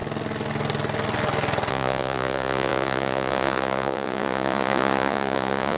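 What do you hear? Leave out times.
A helicopter carrying an underslung sling load flies in. Its rotor and turbine go from faint to loud as it comes close.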